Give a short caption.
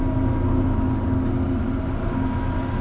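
John Deere 7600 tractor's six-cylinder diesel engine running steadily under load, heard from inside the cab: a constant low drone with a thin, steady whine above it.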